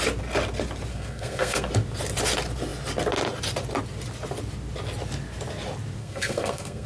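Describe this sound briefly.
Trading cards and their packaging being handled: soft, scattered rustling and sliding.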